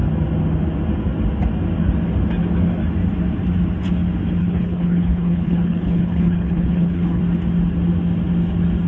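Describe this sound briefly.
Steady cabin noise of a Boeing 737-800 taxiing, heard over the wing: its CFM56-7B turbofans at low thrust give a low, even hum under a broad rush.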